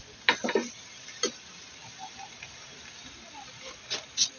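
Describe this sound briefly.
Metal spatula clinking against a wok of stir-fried vegetables in a few sharp clicks.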